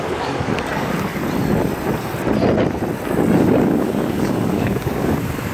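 Wind buffeting the microphone in uneven low gusts, over the wash of choppy sea water against the shore. A short click right at the start.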